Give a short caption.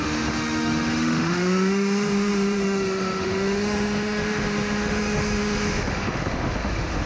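Go-kart's Yamaha Phazer 480cc two-stroke twin snowmobile engine running under load at road speed, its pitch rising and falling with the throttle, with wind rushing over the open kart.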